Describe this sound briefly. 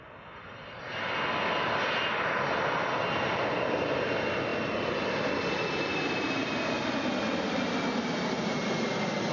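Boeing 747-400F freighter's four jet engines at take-off power as it lifts off and climbs away.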